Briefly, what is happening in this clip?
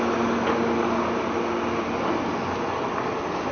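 Electric commuter train at a station platform: a steady hum and rumble from its motors and on-board equipment.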